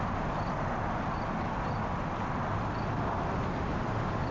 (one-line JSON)
{"title": "S 25th St, Colorado Springs, CO, USA - Old Colorado City Post Office", "date": "2018-05-14 17:30:00", "description": "Zoom H4n Pro, dead cat used. Flag in the wind.", "latitude": "38.85", "longitude": "-104.86", "altitude": "1857", "timezone": "America/Denver"}